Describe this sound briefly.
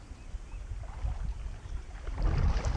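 Wind buffeting the microphone over moving creek water.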